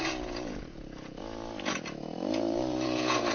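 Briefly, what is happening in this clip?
ATV engine running under load while towing a box blade with rippers down through hard-packed dirt. Its pitch keeps rising and falling with the throttle, with a few short lulls between revs.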